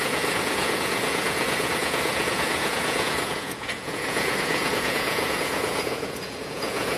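Wire harness braiding machine running, its bobbin carriers travelling around the braiding track; it starts suddenly, dips briefly about halfway and again near the end, then cuts off.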